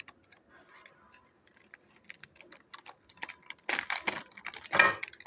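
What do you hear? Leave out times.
Handling noise from plastic-bagged Plarail toy train cars: irregular small clicks, knocks and plastic bag rustling.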